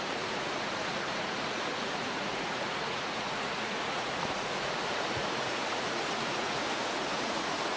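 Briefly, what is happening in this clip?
The Taurach mountain stream rushing steadily over its rocky bed, an even hiss of running water.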